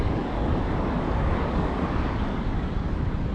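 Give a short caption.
Surf washing onto a sandy beach, with wind buffeting the microphone in a steady rumble.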